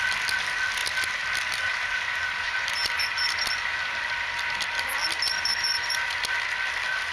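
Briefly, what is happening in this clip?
HO scale model freight cars rolling past on the track.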